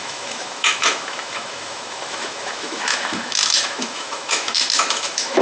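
Hand ratchet wrench clicking in short bursts of quick ticks while turning a bolt on the mower's engine, with a few single metallic clicks between.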